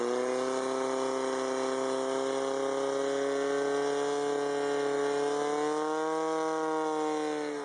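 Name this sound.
fire pump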